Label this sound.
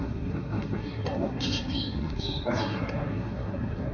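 animal calls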